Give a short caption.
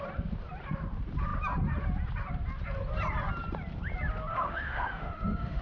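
A pack of beagles baying and yipping, many short calls from several dogs overlapping: rabbit dogs giving voice on the trail of a freshly jumped rabbit.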